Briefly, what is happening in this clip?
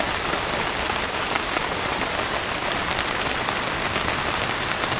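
Steady rain falling.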